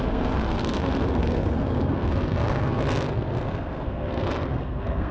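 Jet noise of a Sukhoi Su-57 twin-engine fighter in flight: a steady rushing rumble with irregular sharp crackles through it.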